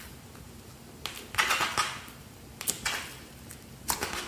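Clear slime being peeled up off a tabletop and folded by hand, giving soft sticky crackles and squelches in several short bursts, the longest about two seconds in.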